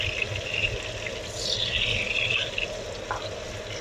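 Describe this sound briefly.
Chopped onion, garlic and diced tomato sizzling in oil in a pot, with a wooden spatula scraping and knocking against the pan now and then.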